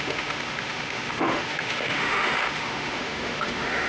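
Fingertip pressing and twisting a small glued walnut dot plug into its drilled hole in a wooden guitar neck: one sharp tap about one and a half seconds in, then a few faint ticks and a brief scuffing rub, over faint room noise.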